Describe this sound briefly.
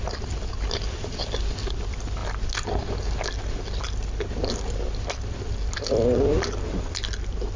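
Close-miked chewing of rendang with rice.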